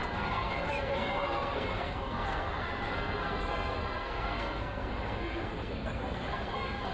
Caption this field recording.
a demonstration of kurdish and yezidish people starts at Williy-Brandt-Platz, Essen, (Sony PCM D50, OKM2)